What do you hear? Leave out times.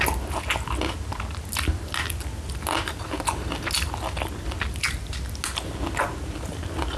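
Close-miked eating sounds: wet chewing with crunchy bites.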